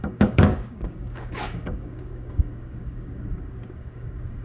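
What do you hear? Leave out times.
Hand tools clinking and scraping against the metal top-mount hardware of a removed car shock absorber.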